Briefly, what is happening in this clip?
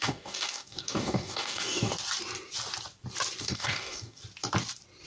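Hands kneading a raw pork neck with mayonnaise and spice rub in a stainless-steel bowl: irregular wet squishing and rubbing, with a few sharper knocks.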